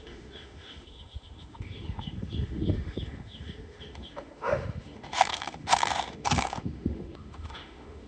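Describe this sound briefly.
Hard plastic toy motorbike parts being handled and pressed together.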